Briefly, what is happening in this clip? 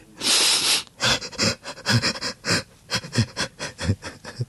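A man crying: two long, shaky breaths.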